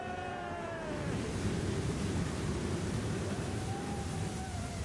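Roller coaster ride in motion: a loud, steady rushing noise sets in about a second in, after a drawn-out voice fades out.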